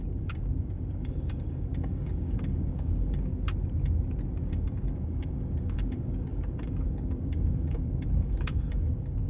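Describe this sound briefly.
Car driving: steady low road and engine rumble with scattered small clicks and rattles.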